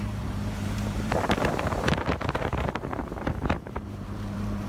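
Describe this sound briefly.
First-generation Mazda RX-7's carbureted rotary engine heard from inside the cabin, pulling up through the gears with its pitch rising.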